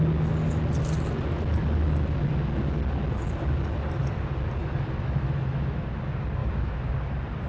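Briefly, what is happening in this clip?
Steady low rumble, with a few faint, short high ticks or chirps scattered through it.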